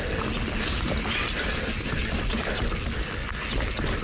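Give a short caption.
Mountain bike rolling fast down a dirt singletrack: knobbly tyres on dirt and roots, with the chain and frame rattling over the bumps, and wind rushing over the microphone.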